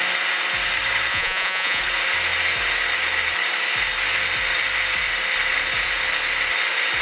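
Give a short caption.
Angle grinder running steadily with its disc grinding the head off a steel drive-chain pin, to free the pin for the chain breaker.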